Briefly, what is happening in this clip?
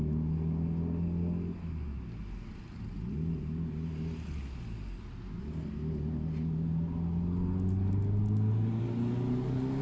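Toyota Celica ST205's turbocharged 3S-GTE inline-four, heard from inside the cabin, pulling away and accelerating through the gears: the engine note climbs, drops back at each shift and climbs again several times. The exhaust has just been repaired.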